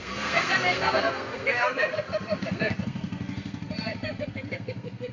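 An engine running with a steady low throb, coming in about half a second in and growing stronger, under people's voices.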